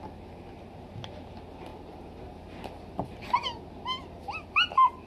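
A dog whining in short, high-pitched whimpers that begin a little past halfway and come faster and louder toward the end.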